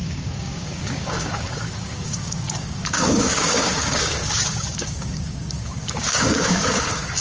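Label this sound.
water splashing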